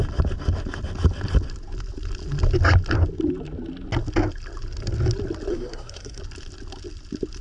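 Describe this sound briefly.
Underwater sound picked up by a submerged camera.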